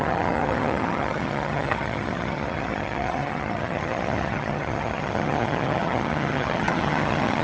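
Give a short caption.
Steady outdoor background noise, a rumble and hiss.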